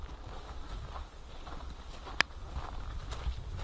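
Footsteps on dirt and gravel, about two a second, over a steady low rumble, with one sharp click about two and a half seconds in.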